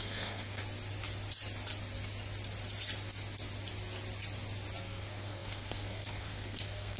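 A person eating noodle soup: wet slurps and mouth sounds as noodles and shrimp are sucked in, with small clicks of chopsticks and spoon and one sharp click about one and a half seconds in, over a steady low hum.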